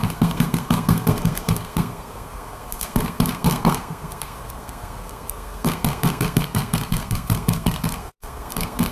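Rapid light tapping clicks on hard plastic, coming in several quick runs of about seven clicks a second with short pauses between them.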